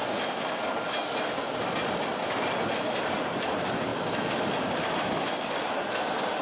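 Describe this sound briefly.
TTC T-1 subway train rolling over crossover switches and rail joints: a steady rumble with rapid clattering clicks from the wheels and patches of high squeal.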